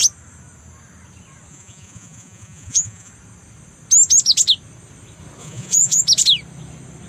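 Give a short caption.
A young cinereous tit (gelatik batu) calling.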